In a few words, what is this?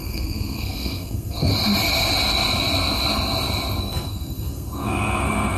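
breathing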